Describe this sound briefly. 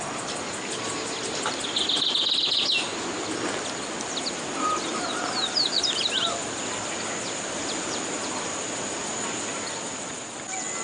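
Countryside ambience: a steady high-pitched insect drone throughout.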